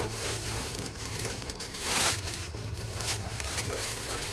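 A steady low hum with faint small rustles and one short breathy rustle about two seconds in; right at the end a cat starts to meow.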